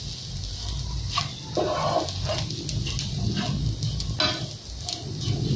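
Fried rice sizzling steadily in a nonstick frying pan while a plastic slotted turner stirs and scrapes it, with scattered taps of the turner on the pan and a sharp click about four and a half seconds in.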